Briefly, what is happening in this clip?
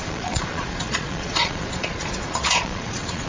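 A latch tool clicking and tapping against the needles of a Bond knitting machine as stitches are reworked by hand: a few scattered sharp clicks.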